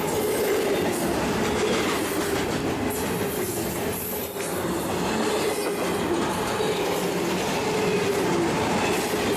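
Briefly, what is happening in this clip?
Double-stack intermodal freight train rolling past, a steady rumble with wheels clicking over rail joints.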